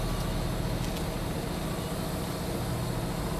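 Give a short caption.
Sneakers landing on asphalt during repeated jumping squats.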